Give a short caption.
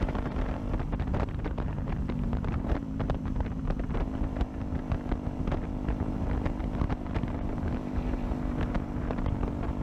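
Yamaha YZF-R125's 125 cc single-cylinder four-stroke engine running under way at a steady cruise.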